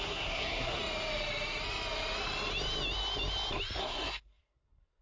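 Cordless drill boring a hole through a wooden board into the house wall, its motor whining steadily with the pitch wavering under load. It stops about four seconds in, then starts again briefly near the end.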